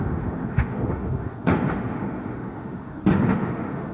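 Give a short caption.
Aerial firework shells bursting at a distance.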